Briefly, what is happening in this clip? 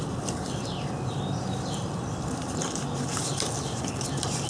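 Gloved hands handling wires and heat-shrink butt connectors.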